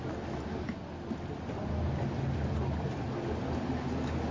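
Sightseeing boat's engine running with a low steady hum as the boat comes in to the landing, over the rushing of the river. The engine grows louder about two seconds in.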